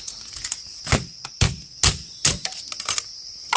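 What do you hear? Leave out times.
Tool strikes on bamboo.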